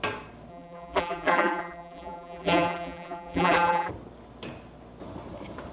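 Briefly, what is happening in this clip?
Kitchen clatter: a run of knocks and clunks of cookware, including a metal loaf pan being tipped and knocked to turn a loaf of bread out onto a wire cooling rack.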